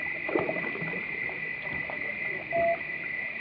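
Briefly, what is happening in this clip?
Steady, high-pitched insect drone over quiet outdoor ambience.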